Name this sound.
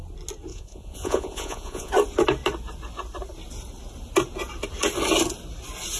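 ukulele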